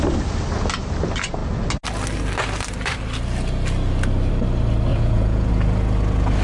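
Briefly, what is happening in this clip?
A car tyre rolling slowly over full aluminium soda cans, crushing them flat in several bursts of crackling and crunching, over the car engine's steady low rumble.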